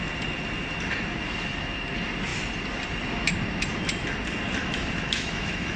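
Steady workshop machinery noise with a constant high whine, and a few light sharp clicks as steel rollers and spacers are set into the slewing ring's raceway.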